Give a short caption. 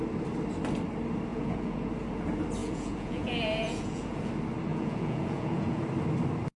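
Steady running noise of an electric airport train heard from inside the carriage: a dense low rumble with a faint steady hum.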